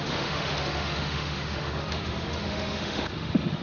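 Waterside ambience: a steady low boat-engine drone under a rushing wash of noise that stops suddenly about three seconds in, followed by a couple of faint clicks.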